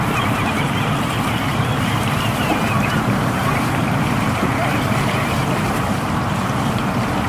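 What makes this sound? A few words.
stream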